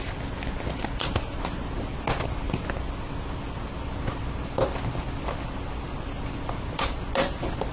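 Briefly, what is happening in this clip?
Scattered light clicks and taps.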